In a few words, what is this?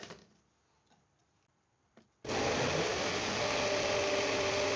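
blender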